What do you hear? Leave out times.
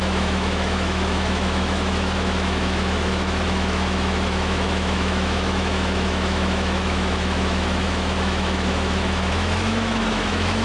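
1946 Ford 2N tractor's four-cylinder flathead engine running after a head gasket replacement, burning off antifreeze left in the cylinders.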